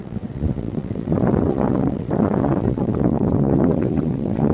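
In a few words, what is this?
wind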